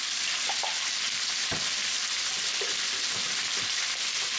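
Bacon, chopped onion and minced garlic sizzling in bacon grease in a cast-iron Dutch oven, a steady hiss, with a single knock about one and a half seconds in.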